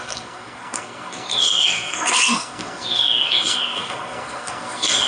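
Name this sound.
monkey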